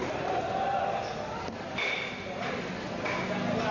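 Large curved fish knife chopping parrotfish on a wooden chopping block, with one strike about two seconds in giving a short metallic ring.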